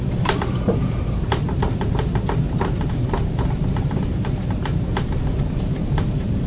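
Paintbrush dabbing paint onto a canvas: quick, irregular taps, several a second, over a steady low hum.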